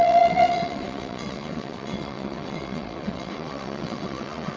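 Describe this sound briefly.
Narrow-gauge steam locomotives working a train past, their exhaust chuffing in a steady beat that grows louder as they approach.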